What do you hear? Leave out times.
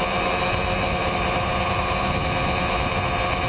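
Tricopter's three electric motors and propellers running in flight, heard from the onboard camera: a loud, dense whine of several steady tones that drift up and down in pitch as the motor speeds change. The motors run without cutting out.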